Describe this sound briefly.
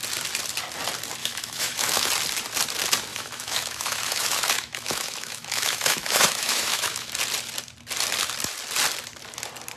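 Clear plastic wrapping crinkling loudly and steadily as it is handled and pulled off a cardboard tube, with a few brief pauses.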